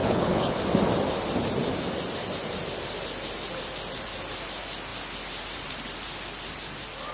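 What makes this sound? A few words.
cricket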